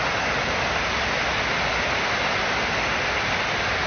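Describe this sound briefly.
River water spilling over a low concrete weir, a steady rushing hiss.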